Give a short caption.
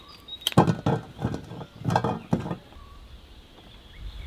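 Rural outdoor sounds: scattered light clicks and handling noises.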